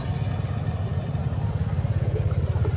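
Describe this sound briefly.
An engine running steadily: a low, finely pulsing rumble.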